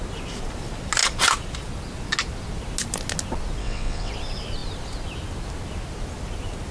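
Sharp metallic clacks of an ATI Omni Hybrid AR-15 pistol's action being worked by hand to clear a failure-to-eject jam. Two quick clacks come about a second in, then a lighter click, then a bright ringing clink. The jam comes from the next round feeding before the spent case is ejected, which dents the next round.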